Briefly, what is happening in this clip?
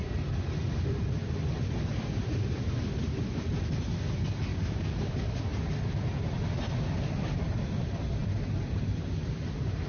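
Freight cars of a mixed manifest train (covered hoppers, boxcars, tank cars) rolling past at close range: a steady, loud low rumble of steel wheels on the rails.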